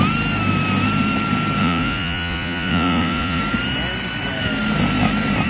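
Cordless drill motor spinning up and running at speed with a steady high whine, drilling down into asphalt roof shingles, its pitch dipping slightly as the bit loads. It cuts off suddenly near the end.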